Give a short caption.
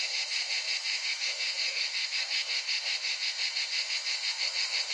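A chorus of cicadas buzzing in a fast, even pulsing.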